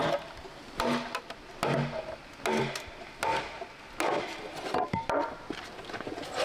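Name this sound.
bamboo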